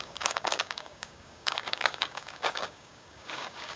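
Plastic packaging crinkling as it is handled: short, irregular crackles, with a brief pause about three seconds in.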